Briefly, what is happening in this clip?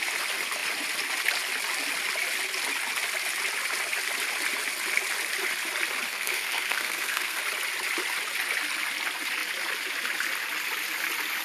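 Steady rush and splash of water from a park fountain, welling up over a stone sphere into a shallow basin.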